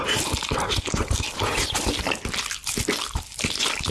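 Biting into and chewing crispy fried chicken, recorded close to an ASMR microphone: a rapid run of many short crunches.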